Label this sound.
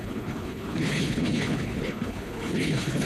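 freight train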